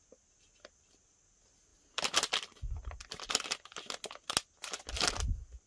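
Plastic squishy packaging bag crinkling as it is handled and turned over, off and on through the second half, with a couple of dull bumps; quiet at first.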